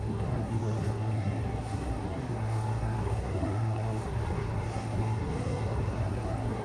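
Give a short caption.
MTR M-Train, a Metro-Cammell electric multiple unit, running at speed, heard from inside the passenger car: a steady rumble of wheels and running gear.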